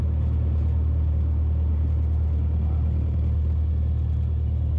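Cessna 172 Skyhawk SP's four-cylinder Lycoming IO-360 engine and propeller running steadily, heard from inside the cockpit.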